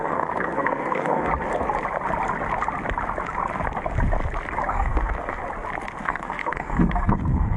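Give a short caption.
Muffled underwater sound picked up by a camera held under the surface: a steady gurgling and swishing of water as the snorkeller swims, with a few low thumps of movement.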